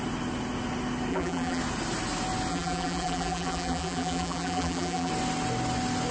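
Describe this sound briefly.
D&S Quicksilver automatic car wash gantry running a wash pass: a steady hum of motors and pumps over the hiss of spraying water.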